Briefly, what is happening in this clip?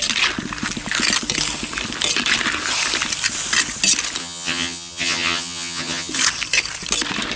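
Metal spatula scraping and clinking against a large metal wok as blue crabs simmering in coconut milk are stirred and basted, with the sauce bubbling.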